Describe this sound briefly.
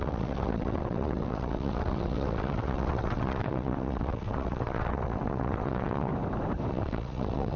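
Motorcycle riding on a road.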